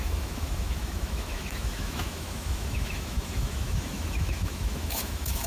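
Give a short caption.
Outdoor ambience.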